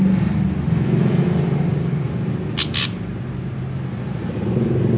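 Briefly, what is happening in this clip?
Ashy drongo calling.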